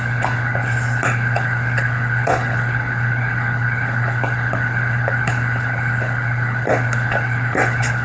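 Fingernails picking at the seal of a cardboard smartphone box, giving a few sharp clicks and taps, the two loudest close together near the end, over a steady low hum.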